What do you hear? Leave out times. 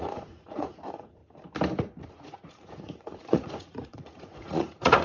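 A cardboard toy box with a clear plastic window being handled and opened by hand.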